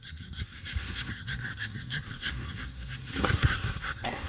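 Small dog panting in quick, even breaths after running, with a few louder scuffs about three and a half seconds in.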